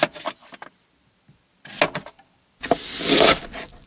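Kitchen knife slicing a raw onion on a plastic chopping board. There are a few light knocks of the blade, then one sharp knock about two seconds in. Near the end come longer rasping strokes as the knife goes through the onion.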